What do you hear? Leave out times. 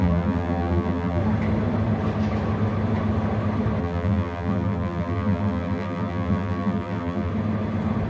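Steady low mechanical hum of a small motor with an even hiss above it, unchanging throughout.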